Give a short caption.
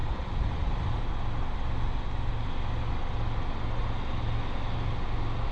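Robinson R22 helicopter in cruise flight heard from the cabin: the piston engine and rotor make a steady drone with a fast, even low throb.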